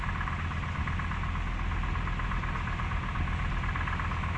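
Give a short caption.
Car ferry's engines running steadily under way: a deep, even hum with a fainter steady whine above it.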